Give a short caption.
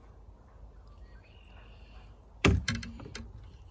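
Water sloshing and dripping around a kayak, with two short swishes of paddle strokes.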